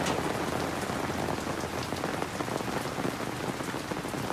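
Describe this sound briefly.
Steady rain falling, with individual drops ticking close by.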